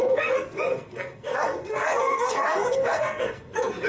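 Dog barking and yipping in quick, repeated short calls.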